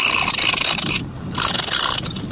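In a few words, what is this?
metalworking tools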